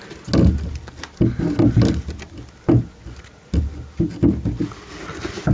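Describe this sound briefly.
Irregular knocks and thuds as a freshly painted stand side panel is worked onto bed post hooks on the front piece. The hooks are a tight fit because of the new paint.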